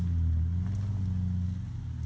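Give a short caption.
Jeep Wrangler engine working at low speed as the Jeep crawls up a rock pile, its pitch rising and falling with the throttle.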